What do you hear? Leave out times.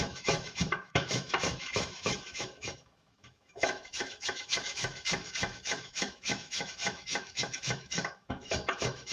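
Peeled cucumber grated lengthwise on a metal box grater.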